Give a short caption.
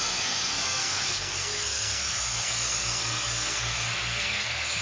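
Handheld angle grinder with an abrasive disc grinding into a metal bicycle frame tube, a loud continuous high whine and rasp whose pitch wavers as the disc bites and eases off.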